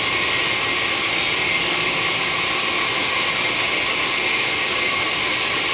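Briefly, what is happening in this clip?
Band sawmill cutting through a large log: a steady hiss of the blade in the wood over the machine's running noise, with faint steady tones, unchanging throughout.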